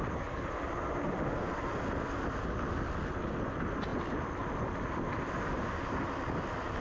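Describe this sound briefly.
ENGWE X24 electric bike riding over a rough off-road track: steady wind buffeting on the microphone and tyre rumble, with a faint whine that drifts up and down in pitch.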